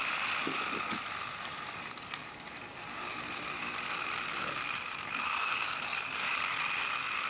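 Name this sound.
toy train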